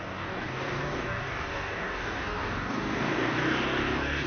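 A motor vehicle's engine running close by with a steady low hum, growing louder until about three and a half seconds in and then easing slightly.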